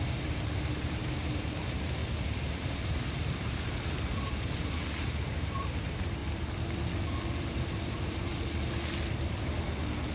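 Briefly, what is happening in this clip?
Illuminated fountain's water jets spraying and falling back into the pool: a steady rushing hiss over a low rumble, with no breaks.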